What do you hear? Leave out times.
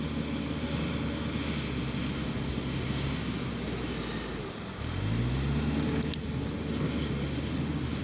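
Komatsu crawler bulldozer's diesel engine working steadily.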